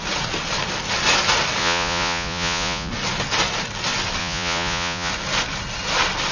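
Black plastic garbage bag rustling and crinkling in irregular crackles as its gathered neck is twisted and tied shut.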